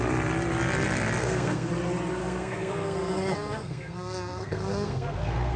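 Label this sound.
UTV engine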